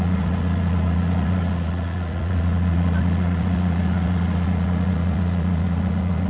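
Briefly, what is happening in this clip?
Bulldozer's diesel engine running with a deep, steady drone.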